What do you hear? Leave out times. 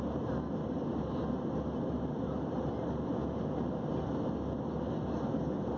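Cabin noise of an Airbus A321 airliner in climb, heard from a window seat by the wing: a steady low rumble of the engines and rushing air, even throughout.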